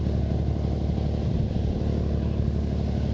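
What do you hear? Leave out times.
An engine idling steadily, a deep even hum with a low throb.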